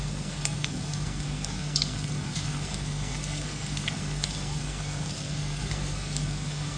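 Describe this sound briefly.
Mutton goli kababs deep-frying in oil in a kadai: a steady sizzling hiss with scattered pops and crackles, over a low steady hum.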